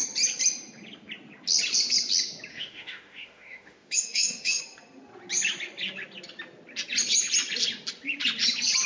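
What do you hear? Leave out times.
A group of budgerigars chirping and chattering in short, high-pitched bouts, one after another with brief pauses.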